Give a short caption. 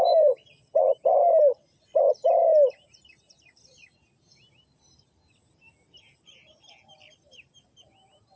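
Spotted dove cooing.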